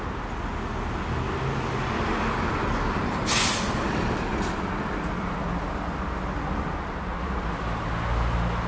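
Street traffic, with engines running as a steady low rumble. About three seconds in, a heavy vehicle's air brakes release a short, sharp hiss, and a second fainter hiss follows about a second later.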